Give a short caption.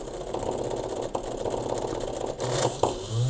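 Home-built 3D-printed three-phase brushless motor, its magnet rotor turning on a bare drill-bit shaft with no bearings, driven by a hobby speed controller.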